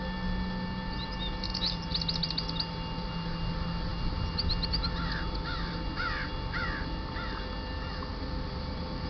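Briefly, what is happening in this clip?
Railroad crossing warning bell ringing steadily while the gates lower for an approaching train.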